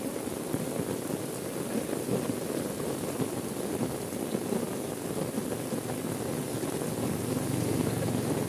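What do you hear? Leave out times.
Steady rain on a car window: an even, unbroken hiss with a low rumble beneath it.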